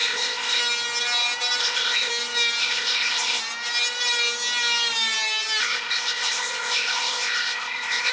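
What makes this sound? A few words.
power planer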